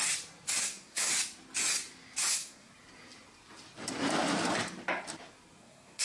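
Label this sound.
spray can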